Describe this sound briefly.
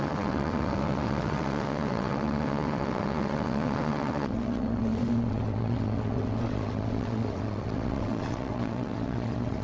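Boat engine running steadily, a loud low drone with a constant hum, over a wash of water and wind noise.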